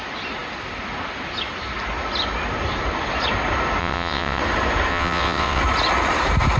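A train approaching, its rumble and rail noise growing steadily louder, while a small bird chirps repeatedly with short high notes. A few low thumps come near the end.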